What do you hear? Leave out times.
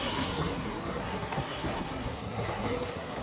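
Passenger train coaches' wheels running over rail joints and points, a steady clickety-clack with sharp clicks.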